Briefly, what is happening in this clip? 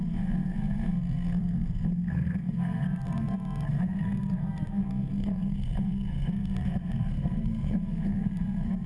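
Harley-Davidson V-twin engine running steadily as the motorcycle creeps through slow traffic, heard up close from the bike.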